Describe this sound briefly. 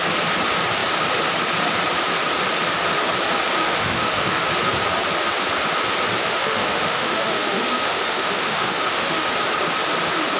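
Muddy rainwater in flood, rushing and churning in a torrent along a paved corridor floor: a loud, steady rush. A faint steady high tone runs under it.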